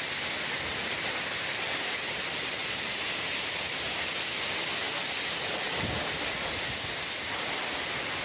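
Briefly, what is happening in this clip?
Steady rush of a tall waterfall's falling water, an even noise with no break.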